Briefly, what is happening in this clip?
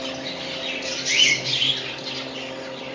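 Budgerigars chattering and squawking in a cage over a steady hum. After an abrupt cut, a flock of white zebra finches chirps continuously.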